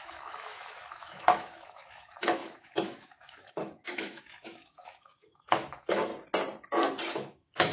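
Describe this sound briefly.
A spatula stirs soya chunks into a thick curry in a metal pan, making a run of scrapes and knocks against the pan with wet squelching.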